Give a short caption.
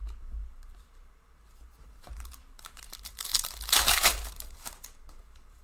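A trading card pack's foil wrapper crinkling as it is handled.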